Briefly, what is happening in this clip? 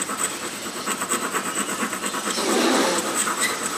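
Hand-forged steel graver having its face polished on a Japanese water stone: quick, rhythmic scraping strokes of hardened steel across the stone.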